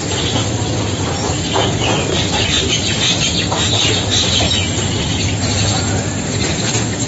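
Outdoor rural ambience: insects chirring steadily with some bird calls, over a low steady background hum, with a few faint clicks.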